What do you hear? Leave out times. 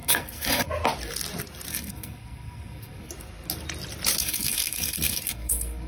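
Knife chopping on a cutting board: a run of sharp, irregular strikes with some scraping.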